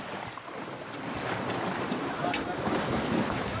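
Sea water splashing and sloshing at the side of a boat as a great white shark breaks the surface at a bait line, with wind on the microphone. The splashing grows louder over the first couple of seconds.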